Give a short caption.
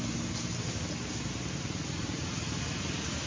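Steady outdoor rumble of traffic.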